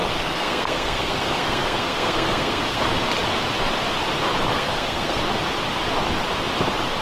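Steady rustling hiss of leafy forest ambience, with a single faint click about half a second in.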